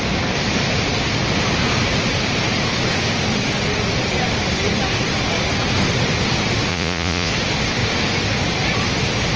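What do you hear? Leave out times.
A monsoon-flooded river in spate rushing past in a steady, loud torrent of churning water.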